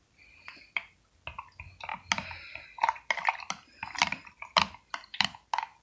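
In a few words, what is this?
pouring water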